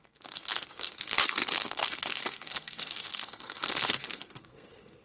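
Foil wrapper of a Pokémon card booster pack being torn open and crinkled by hand: a dense crackling that starts about half a second in and fades out near the end.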